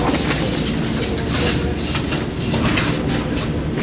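Felt-tip marker writing on chart paper: a run of soft, irregular scratching strokes, with a light tap right at the start.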